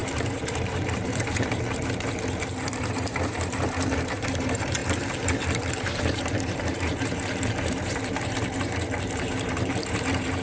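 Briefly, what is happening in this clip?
Belt-driven meat grinder running steadily under load as it grinds eggs.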